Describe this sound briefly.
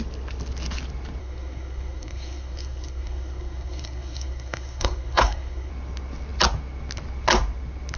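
Hands squishing and stretching clear slime tinted with lipstick.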